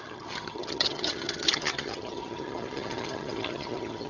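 A steady background hum and whir with a constant low tone, with a few faint crinkles and ticks from a small plastic sample bag being handled about a second in.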